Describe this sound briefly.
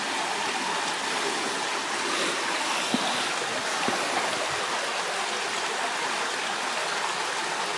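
Steady rushing and trickling of a flowing stream.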